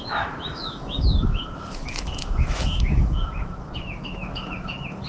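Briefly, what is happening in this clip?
Small birds chirping over and over in quick, short notes.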